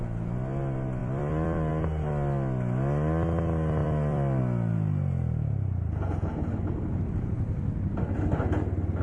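Yamaha R15's single-cylinder engine under the rider, its pitch rising and falling with the throttle, then dropping steadily for a second or two as the bike slows from highway speed. After that it runs rougher and lower at crawling speed, with a few brief throttle blips.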